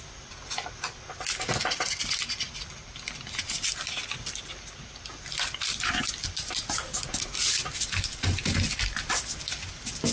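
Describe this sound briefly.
Paper craft pieces being handled and pressed down on a tabletop: scattered taps and knocks, some with a dull thump, between short stretches of paper rustling.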